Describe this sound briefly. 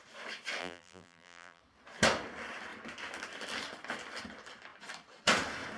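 Air rushing out of the open valve of an inflatable insulated sleeping pad as it is pressed and folded to empty it.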